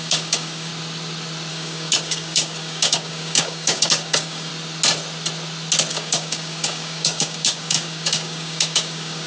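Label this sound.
clicking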